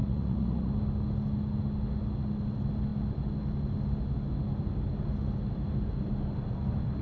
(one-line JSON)
{"title": "mt. bonnell, Austin, tx, night time", "date": "2010-07-18 21:31:00", "description": "Top of Mt. Bonnell, Austin, Tx. Overlooking river. Field, Nature.", "latitude": "30.32", "longitude": "-97.77", "altitude": "205", "timezone": "America/Chicago"}